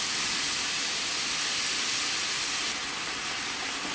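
Milk and flour sauce bubbling in a pan over medium gas heat: a steady, even sizzling hiss that eases slightly about three seconds in.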